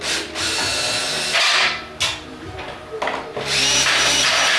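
Power drill running in a series of bursts with short pauses between them; the last and longest run lasts over a second, with a steady high whine.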